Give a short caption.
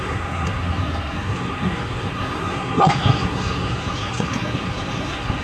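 Steady outdoor background of a football training pitch with faint, indistinct voices, broken by a handful of short, sharp knocks of footballs being kicked.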